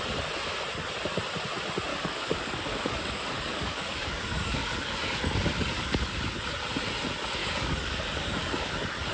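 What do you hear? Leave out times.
Muddy flash-flood water rushing steadily across a desert street, with wind buffeting the microphone in low, uneven rumbles.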